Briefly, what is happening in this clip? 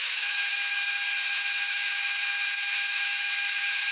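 Bandsaw running with a steady whine, cutting a slot into the top of a wooden hatchet handle for the wedge.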